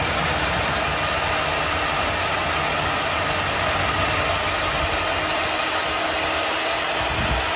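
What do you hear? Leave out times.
Portable bandsaw cutting through a truck's exhaust pipe to take the tips off. After a few faint clicks.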